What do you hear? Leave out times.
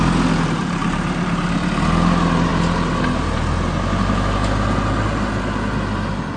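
Diesel engine of a JCB Eco Xcellence backhoe loader running as the machine drives and works its front loader bucket.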